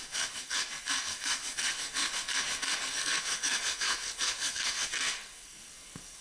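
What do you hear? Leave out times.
Lemon peel rubbed back and forth across a handheld flat metal grater, zesting.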